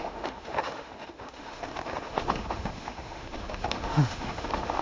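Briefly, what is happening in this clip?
Mountain bike riding down a loose, rocky trail: tyres running over stones and the bike rattling, with many sharp knocks as it hits rocks.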